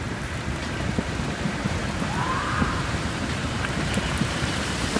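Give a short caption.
Steady heavy rain falling on wet pavement and street, an even hiss over a low rumble.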